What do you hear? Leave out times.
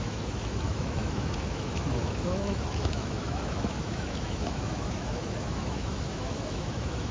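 Heavy rain pouring onto wet pavement, a steady hiss with scattered drops ticking.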